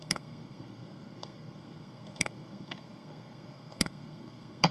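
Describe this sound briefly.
Computer mouse clicks.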